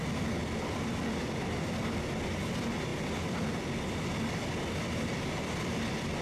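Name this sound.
freight train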